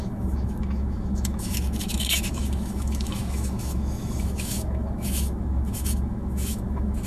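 A plastic spoon scraping and clicking in a cup of Italian ice, with quiet eating sounds, over a low, steady hum inside a car cabin.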